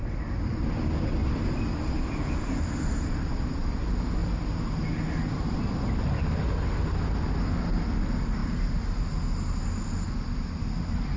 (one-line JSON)
{"title": "明峰村, Beinan Township - Birdsong and Frogs", "date": "2014-09-07 07:59:00", "description": "In the morning, Birdsong, Frogs, Traffic Sound", "latitude": "22.87", "longitude": "121.10", "altitude": "277", "timezone": "Asia/Taipei"}